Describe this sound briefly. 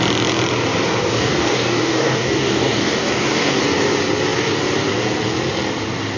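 A pack of Bomber-class dirt-track stock cars racing, their engines running loud and continuous.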